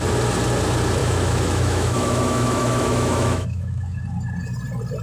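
Tractor-driven threshing machine, powered by an old Fiat 480 tractor, running as crop stalks are fed in: a loud steady rushing noise over a low engine hum. About three and a half seconds in the sound drops abruptly to a quieter level of the machinery running.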